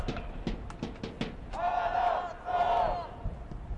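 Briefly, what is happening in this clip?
A large group of football club supporters chanting in unison.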